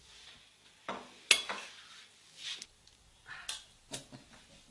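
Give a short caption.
Kitchenware clinking and knocking as a frying pan, utensil and plate are handled at the stove: a handful of separate sharp strikes.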